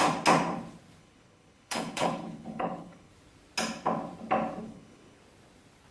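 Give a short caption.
Mosaic hammer striking Venetian smalti held on a hardie set in a wooden block, cutting tesserae: sharp clacks that ring briefly, in three runs of several strikes with short pauses between.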